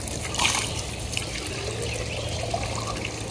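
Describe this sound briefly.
Spring water pouring steadily from metal pipe spouts and splashing onto wet boards and ground, with a few brief knocks along the way.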